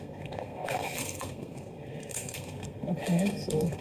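A small paper-and-cardboard product package being worked open by hand: crinkling and rustling paper with a few sharp clicks or snaps, about a second in and again past two seconds.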